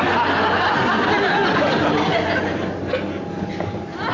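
Studio audience laughing, dying away over about three seconds, then a fresh burst of laughter near the end.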